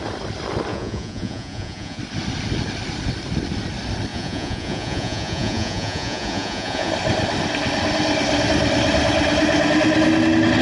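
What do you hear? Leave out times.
Scania box truck's diesel engine pulling away from a roundabout and passing close, getting louder with its engine note rising as it accelerates. After a cut, a loaded Scania log truck approaches along a highway.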